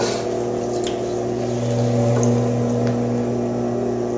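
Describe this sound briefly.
Electric potter's wheel motor humming steadily.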